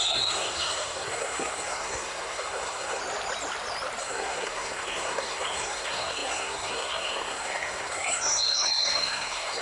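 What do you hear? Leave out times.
Birds chirping over the steady hiss of running water: four short bursts of high chirps.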